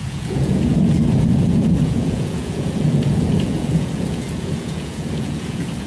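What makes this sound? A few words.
thunderstorm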